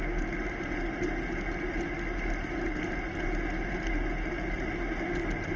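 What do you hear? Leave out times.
Steady wind rush and road rumble from a bicycle rolling along a paved highway shoulder, picked up by a camera mounted low on the bike, with a constant low hum under it.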